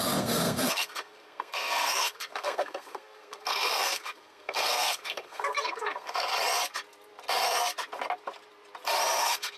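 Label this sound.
cordless drill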